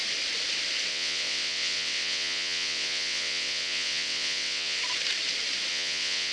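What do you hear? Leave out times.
Waterfall pouring into its plunge pool: a steady, even rush of falling water.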